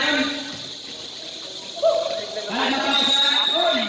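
People's voices talking and calling out, with no clear words.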